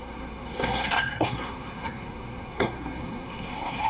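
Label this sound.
pouring water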